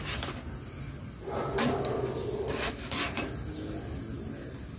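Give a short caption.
Kitchen knife slicing eggplant on a plastic cutting board.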